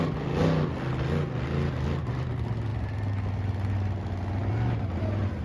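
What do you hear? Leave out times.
Towasaurus Rex monster truck's engine running under load, revved hard several times.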